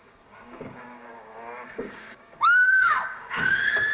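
A woman screaming in terror: a short shriek that rises and falls nearly three seconds in, then a long held scream starting about half a second later. Low growling comes before the screams.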